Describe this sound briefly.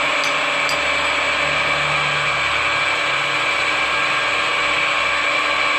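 Drill press running steadily, drilling into a bolt clamped in a machine vise, with a constant whine at several pitches.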